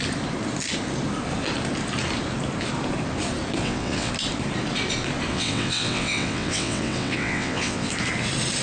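Eating rice by hand from a stainless steel plate: fingers squish and mix the rice and scrape against the metal, with scattered short sharp clicks.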